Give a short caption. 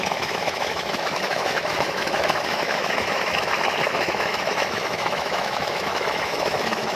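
Water in a biofloc fish tank churning and splashing steadily at the surface, a continuous hissing rush.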